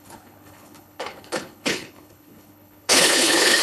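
A few sharp clicks as the 600-watt hand blender's motor unit is fitted onto its chopper bowl. About three seconds in, the motor starts and runs loudly with a steady high whine, grinding whole-wheat biscuits to crumbs.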